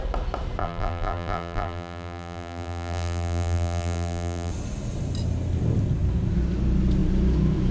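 A metal spoon tapped quickly, about five clinks a second for two seconds, knocking rice off onto a plastic bag. Then plastic sheeting rustles close by as a cat eats the rice, over a steady low rumble.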